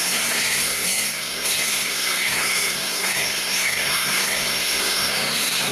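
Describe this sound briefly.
Stick (arc) welding on steel: the electrode arc crackles and sizzles steadily, cutting out briefly a few times and restriking. A thin high tone wavers in pitch through it.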